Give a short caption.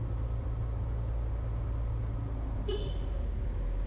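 Vehicle engine running steadily.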